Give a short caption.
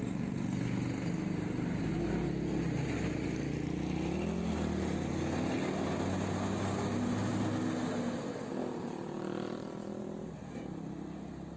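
A tour bus's diesel engine pulling away from a standstill close by, its pitch rising and falling as it picks up speed.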